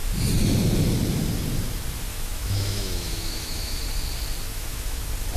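A man breathing hard through one nostril close to a microphone, doing alternate-nostril breathing (anulom vilom pranayama). A loud rushing nasal breath comes about half a second in and lasts about a second. A quieter breath with a faint falling tone follows around the middle, and another rushing breath starts near the end.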